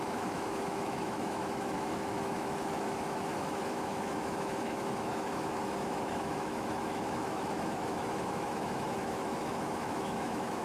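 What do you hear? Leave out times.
Light aircraft's piston engine and propeller droning steadily, heard from inside the cabin, with a constant hum and a few brief dips in level.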